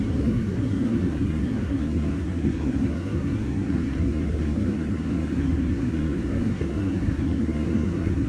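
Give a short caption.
Jet airliner's engines heard from inside the cabin while climbing out after takeoff: a loud, steady drone with a strong low hum of two steady tones over a rumble.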